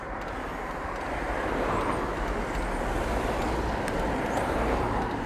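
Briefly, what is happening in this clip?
Motor traffic passing on a wet road.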